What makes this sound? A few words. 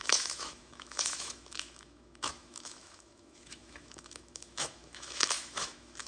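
slime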